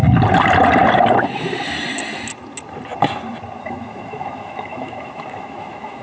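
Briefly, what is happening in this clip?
Scuba regulator breathing heard underwater.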